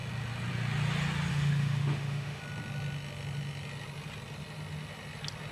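Refrigerator compressor running, a steady low hum that swells slightly about half a second in. It has been left running after flushing the system with LPG to shake loose leftover rust.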